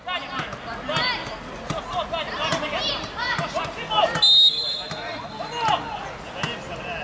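Football pitch sound: several players shouting over one another, a few sharp ball kicks, and one short high referee's whistle blast about halfway through.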